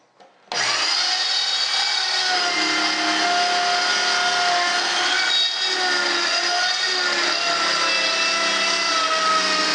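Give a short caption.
Handheld power tool running at high speed as it trims the cured fiberglass edge of a resin composite layup.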